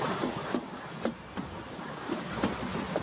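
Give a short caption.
Narrow-gauge passenger train running along the track: a steady rumble and rattle of the coaches with irregular clicks and clanks of the wheels over the rail joints.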